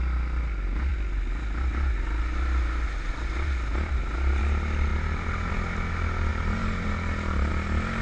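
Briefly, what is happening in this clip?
Off-road trail motorcycle engine running and revving as it is ridden, heard from on the bike, with a heavy fluctuating low rumble underneath.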